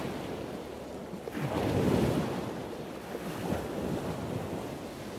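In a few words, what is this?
ocean waves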